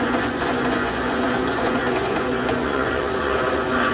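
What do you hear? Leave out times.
Tyre bead removal machine running under load: its gear-driven ribbed rollers turn and pull a tyre through with a steady mechanical hum carrying a few steady tones.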